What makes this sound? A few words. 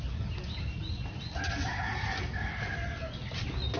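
rooster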